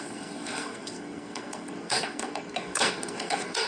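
Steel butter knife scraping and clicking against the rim of stacked tin tuna cans as it folds down the lip of a thin aluminum can-sheet disc. Faint scraping at first, then a run of sharp ticks from about halfway, with a few louder clicks.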